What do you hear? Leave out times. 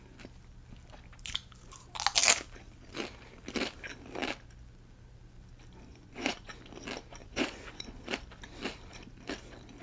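Close-miked crunching of crisp chips being bitten and chewed.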